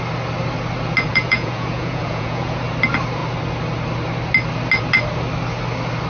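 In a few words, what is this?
glass cup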